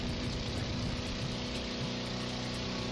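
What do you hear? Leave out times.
Speedboat's inboard engine running hard at speed: a loud, steady drone, with the rush of water and spray and wind on the microphone.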